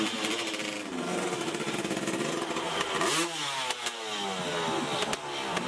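Dirt bike engine revved hard and let fall again several times, its pitch rising and falling as the rider works the throttle through stunts.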